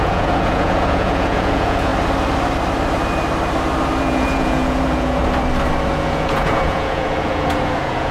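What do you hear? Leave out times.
Iveco Urbanway 12M city bus heard from inside the passenger cabin while under way: steady engine and drivetrain hum with road noise.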